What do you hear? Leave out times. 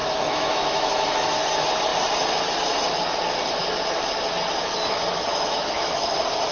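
Gauge 1 model train running along its track, a steady whirring noise with a faint hum.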